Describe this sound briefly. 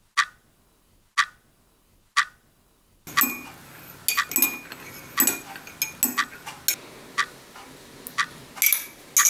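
Porcelain coffee cups clinking against saucers and tableware, in scattered sharp clinks and taps broken by stretches of dead silence.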